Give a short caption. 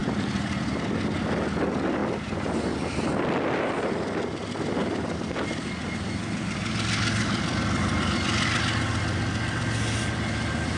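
Freight train rolling past with diesel locomotives running: a steady rumble of wheels on rail, with thin squeals of wheel flanges and a few sharp clanks from the cars.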